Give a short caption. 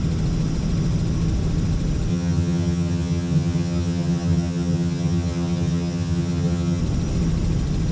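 Helicopter in flight heard from inside the cabin: the rotor and engine make a loud, steady drone with a constant low hum.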